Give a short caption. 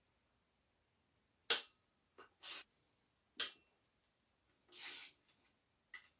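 Scattered metal clinks and knocks from a ratchet and E10 Torx socket on an extension working the connecting-rod cap bolts of a BMW N52 engine as they are loosened, with a few short scraping sounds.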